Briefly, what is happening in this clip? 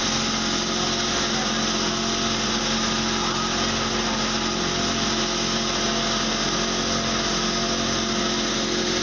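Belt-driven feed pulverizer and its electric motor running at steady speed: a loud, even machine hum with steady whining tones, unchanging throughout.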